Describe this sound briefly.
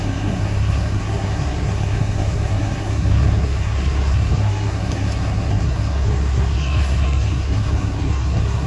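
Fishing boat's engine running steadily at idle, a continuous low rumble.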